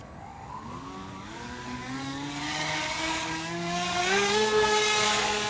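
Battery-electric motors and propellers of an RC foam F-35 STOVL model spinning up: whines that rise in pitch over several seconds, then hold steady at high throttle, with a growing rush of air that the pilot hears as wind not going towards propulsion, perhaps from the front motor tucked inside the body.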